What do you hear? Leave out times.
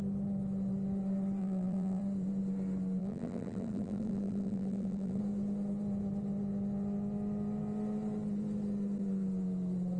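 Superbike inline-four engine running at steady cruising revs.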